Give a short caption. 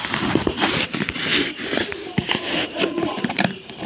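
Clear plastic wrapping crinkling and a cardboard parcel being handled and opened.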